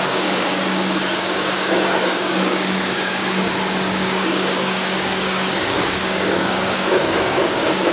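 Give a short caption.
A motor-driven machine running steadily, with a constant hum under a loud hiss.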